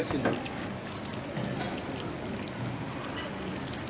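Breakfast-buffet dining room background: a steady hiss with scattered light clinks of crockery and cutlery.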